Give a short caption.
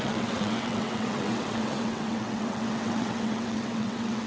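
Steady rush of rough surf breaking on a rocky shore, with a constant hum underneath.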